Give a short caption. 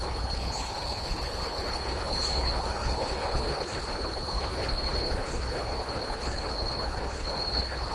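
Insects trilling in a steady, high-pitched drone.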